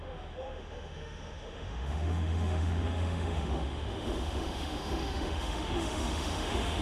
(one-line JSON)
{"title": "Am Treptower Park, Berlin - factory premises between S-Bahn tracks", "date": "2013-05-17 14:40:00", "description": "self-driving mobile crane vehicle moves on a low-loader\n(SD702, Audio technica BP4025)", "latitude": "52.49", "longitude": "13.46", "altitude": "38", "timezone": "Europe/Berlin"}